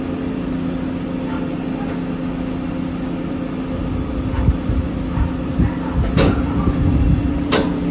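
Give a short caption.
Volvo FE 320 truck's diesel engine running steadily to drive the HIAB crane's hydraulics.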